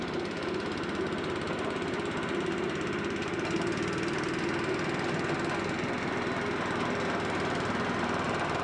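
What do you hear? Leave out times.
Petrol engine of a 7¼-inch gauge miniature railway locomotive running steadily as the train moves along, with a rapid, even beat.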